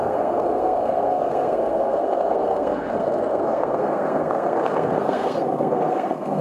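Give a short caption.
Skateboard wheels rolling on rough asphalt.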